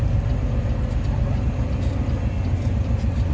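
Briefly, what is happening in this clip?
Peterbilt semi truck's diesel engine running steadily at low speed, its low drone swelling and easing slightly over the span.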